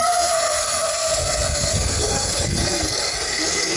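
Water from an outdoor wall tap running into a metal pot, starting suddenly as the tap is opened and then running steadily.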